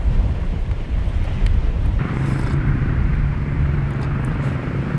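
Outdoor ambience: a low rumble of wind on the microphone, then, about two seconds in, a steady low hum of a running engine.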